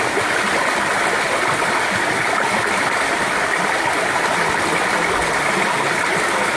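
Shallow rocky stream flowing steadily over stones.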